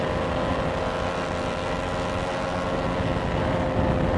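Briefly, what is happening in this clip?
Onboard sound of a Ducati 995 superbike's V-twin engine running hard at a steady high pitch.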